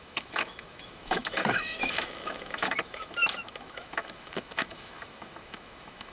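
Handling noises: a run of sharp clicks and knocks, loudest about one and a half seconds in, with a short rattle just after it and a faint squeak a little later.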